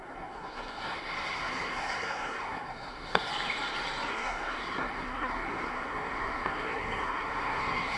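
Electric go-kart motor whining under way with tyre noise, the whine rising and falling in pitch with speed through the corners. One sharp click about a third of the way through.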